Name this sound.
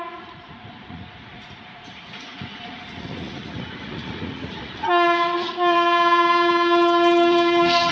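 train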